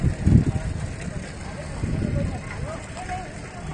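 Indistinct distant voices over steady outdoor background noise, with a loud low thump about half a second in.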